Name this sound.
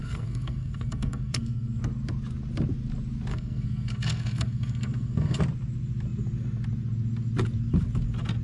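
motor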